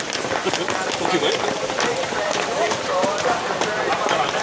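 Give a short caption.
Several men talking at once, indistinct overlapping chatter from players and onlookers as the teams walk out, with scattered sharp clicks and taps throughout.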